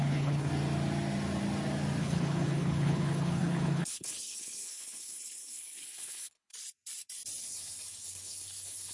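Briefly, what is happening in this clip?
Air-powered undercoating gun on a can spraying rubberized underbody coating, a steady high hiss that stops and restarts briefly a few times.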